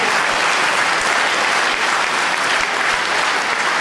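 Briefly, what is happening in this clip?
A large audience applauding.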